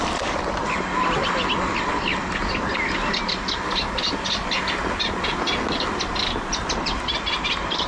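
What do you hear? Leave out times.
Small birds chirping over the open-air background.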